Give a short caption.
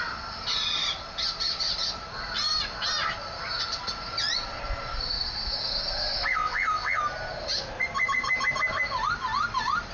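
Imitation bird calls made by a man: bouts of quick runs of short chirping notes and higher calls, repeated with short pauses between them.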